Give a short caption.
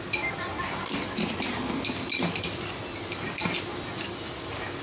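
Metal spoon clinking against the pot and a salt container while salt is spooned into the soup: about nine sharp clinks at uneven intervals.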